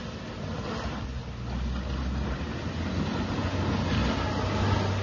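Engine of a BAIC BJ40 SUV pulling hard in four-wheel drive up a steep, muddy slope, its note growing louder through the climb and peaking near the end.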